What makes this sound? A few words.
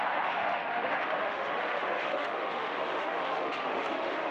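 jet engine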